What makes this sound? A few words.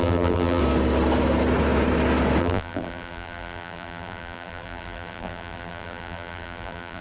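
truck engine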